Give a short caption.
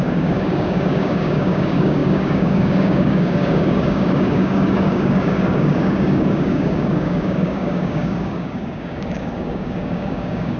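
Steady low engine drone of a ship under way, with a broad rushing noise over it.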